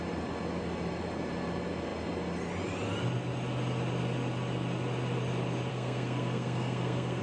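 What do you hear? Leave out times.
Spindle of a 2007 Hyundai Kia VX-400 CNC vertical machining center running at high speed, in the range of 10,000 to 12,000 rpm, with a steady hum and whine.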